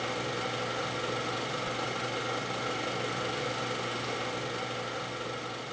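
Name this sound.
machine whir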